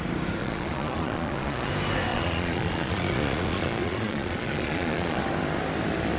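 Airbus A320 twin jet engines at takeoff thrust as the airliner lifts off and climbs: a steady, loud rumble with a low hum, swelling slightly about half a second and again one and a half seconds in.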